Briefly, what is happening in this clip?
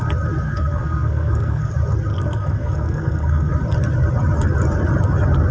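Steady low rumble of a car's engine and tyres heard inside the cabin.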